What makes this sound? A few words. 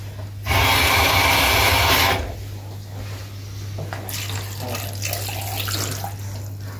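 pouring water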